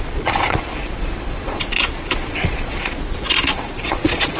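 Small screws being tightened by hand into the metal housing of an Eberspacher air heater: a few light clicks and scrapes, scattered and irregular.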